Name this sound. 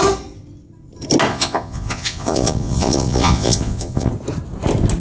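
ratchet wrench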